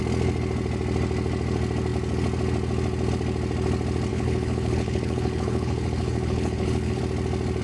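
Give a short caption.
Steady, loud mechanical hum of a running motor, with a high whine that slowly falls in pitch and levels off.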